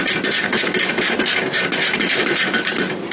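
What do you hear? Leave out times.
Metal hand tools clinking on a car's front steering knuckle and ball joint.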